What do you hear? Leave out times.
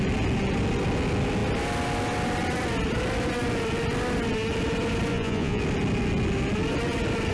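ZMR180 racing quadcopter's brushless motors and propellers whining in flight, the pitch wavering up and down as the throttle changes, over a steady rushing noise of air over the microphone.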